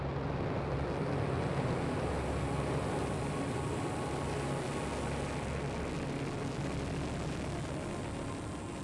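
Kosmos-3M rocket engine noise at liftoff: a steady, dense rushing noise that fades slowly over the last few seconds as the rocket climbs away.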